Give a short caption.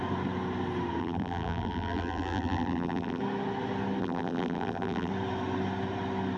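Caterpillar D6R XL bulldozer's diesel engine working under load.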